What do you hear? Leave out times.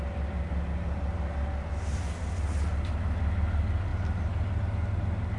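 MBTA MPI HSP46 diesel-electric locomotive's GE 12-cylinder engine running with a steady low rumble as the locomotive moves slowly toward the listener.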